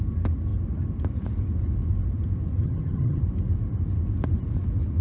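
Airliner cabin noise on final approach: a steady low rumble of engines and airflow heard from a window seat over the wing, with a few faint clicks.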